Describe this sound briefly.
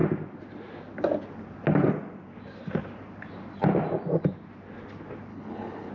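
Steel tractor link balls clunking against a metal jug as they are fished out of the diesel they have been soaking in: half a dozen sharp knocks, unevenly spaced, with quieter handling between.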